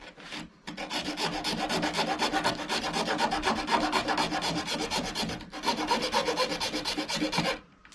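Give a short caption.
A bare hacksaw blade, held in the hand without a frame, saws a small GoPro mount piece in fast back-and-forth strokes. It starts with a few scattered strokes.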